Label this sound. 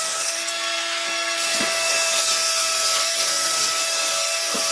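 woodworking machine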